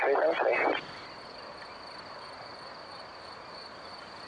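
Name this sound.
radio voice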